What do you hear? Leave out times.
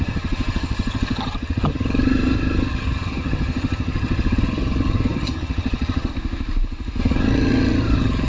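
Honda CRF250L's single-cylinder four-stroke engine running under load at low trail speed, the revs swelling and dropping a few times as the throttle is worked. A few sharp knocks cut in over it.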